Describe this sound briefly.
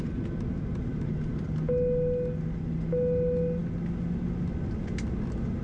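Cabin noise of a Boeing 737-800 taxiing, heard over the wing: its CFM56-7B engines running at taxi thrust under a steady low rumble and hum.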